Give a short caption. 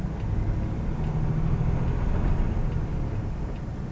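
Truck's engine and road noise heard inside the cab as it pulls away from a stop and accelerates to about 40 mph.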